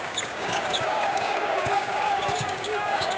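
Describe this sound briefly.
Basketball game sounds in a large arena: the ball bouncing on the hardwood and sneakers squeaking on the court, over the hum of a crowd.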